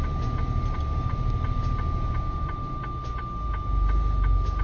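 A Peterbilt semi truck's diesel engine rumbles, heard from inside the cab as the truck creeps through a slushy intersection. The rumble grows louder about three and a half seconds in. A steady high tone and light ticking about three times a second run over it.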